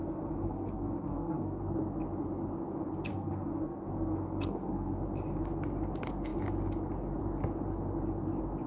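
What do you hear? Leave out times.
A person chewing food, with scattered small clicks and smacks spread irregularly through, over a steady low hum.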